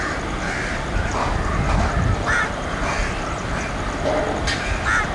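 Low, steady rumble of an approaching WAG-7 electric freight locomotive, with a bird calling twice in short harsh calls, about two and a half seconds apart.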